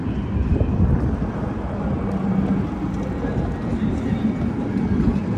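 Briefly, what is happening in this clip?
Street traffic echoing through a stone passage.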